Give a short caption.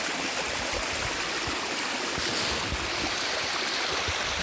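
Muddy rainwater runoff rushing down over rock slabs, a steady, even rush of water.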